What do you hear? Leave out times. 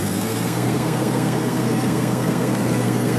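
Mahindra 585 tractor's diesel engine running steadily at working speed, driving a Pammi thresher, mixed with the threshing machine's continuous noise.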